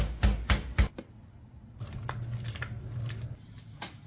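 Wooden meat mallet pounding a piece of boneless chicken on a plastic cutting board: four quick, loud thuds within the first second. After that, fainter kitchen sounds with a low steady hum.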